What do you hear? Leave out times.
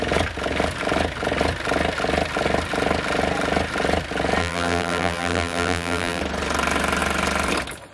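Small inboard marine engine starting and running with a fast, even beat on a test stand.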